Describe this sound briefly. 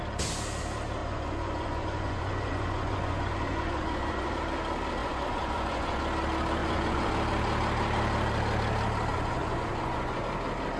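Caterpillar 16G motor grader's six-cylinder diesel engine idling steadily with a deep, even hum. Two short, sharp hisses cut through.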